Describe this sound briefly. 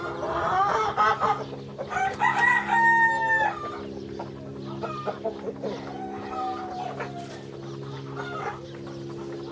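Domestic chickens clucking.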